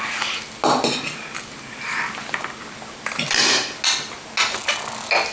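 A plastic baby spoon knocking and clattering on a plastic high-chair tray as a toddler handles it: a handful of separate knocks, the loudest about three and a half seconds in.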